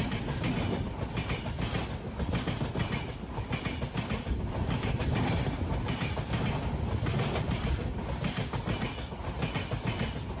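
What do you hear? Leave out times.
Passenger train running at speed, its wheels clattering steadily over the rail joints with a continuous rumble.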